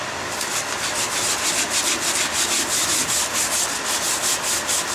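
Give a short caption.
Gloved hand rubbing sawdust and thin CA glue into a punky spot on a spalted oak bowl.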